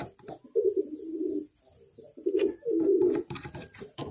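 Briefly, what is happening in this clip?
A bird cooing in repeated low phrases, over the clicks and scrapes of a metal spoon stirring a thick mixture in a plastic bowl.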